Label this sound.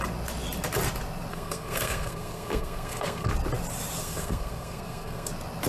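clicks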